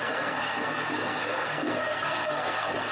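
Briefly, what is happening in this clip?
Thermomix motor running on speed 4, churning a liquid quark, yogurt and egg filling into a smooth cream.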